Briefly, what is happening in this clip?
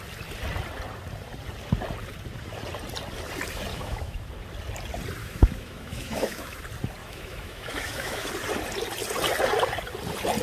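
Small waves lapping on a beach of crushed shells and pebbles, washing in and drawing back in slow swells. A few sharp clicks stand out.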